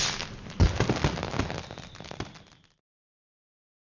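Fireworks bursting and crackling: a loud bang about a second in, then a run of smaller pops and crackles that fade out by about three seconds in.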